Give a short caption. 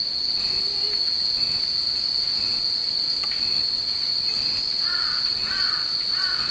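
Many wind chimes (fūrin) hung in a tree, tinkling lightly in the breeze, under a loud, steady, high-pitched insect drone typical of summer cicadas.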